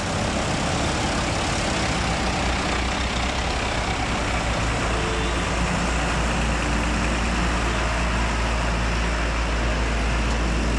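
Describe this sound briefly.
Heavy diesel trucks idling and creeping along in slow traffic, a steady low engine hum.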